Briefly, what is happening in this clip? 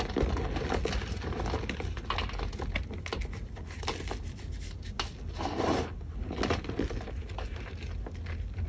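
Reformed gym chalk chunks crushed and squeezed in bare hands into loose powder.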